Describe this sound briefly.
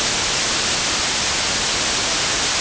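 Loud, steady hiss of static, like white noise, from a faulty recording.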